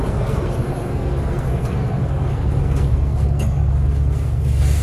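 Diesel truck engine idling steadily, a low even hum, with a few faint clicks from small metal parts being handled.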